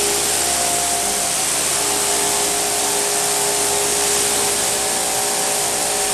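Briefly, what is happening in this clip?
Pressure washer running steadily, the hiss of its water jet spraying onto a concrete floor over a continuous motor hum.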